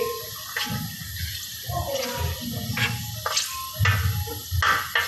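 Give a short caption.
Hot oil in a steel kadhai crackling with scattered sharp pops as fenugreek seeds temper in it.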